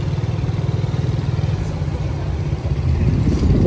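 Motorcycle engine running steadily under way, a low pulsing rumble that swells louder briefly near the end.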